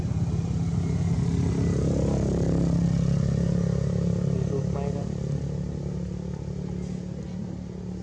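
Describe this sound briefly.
A motor vehicle's engine passing by.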